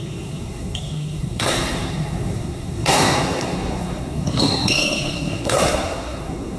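Badminton rally: about five sharp racket strikes on the shuttlecock, roughly one every second or so, the loudest about two and a half seconds in, each ringing on in the hall. Short high squeaks of shoes on the court floor come between the strikes.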